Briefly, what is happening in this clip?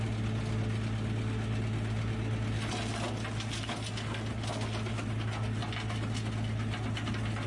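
Mobile rock crusher running with a steady low drone while its feed conveyor carries soil and rocks into the crusher, stones knocking and cracking as they are broken.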